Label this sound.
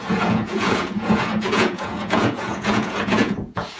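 hand plane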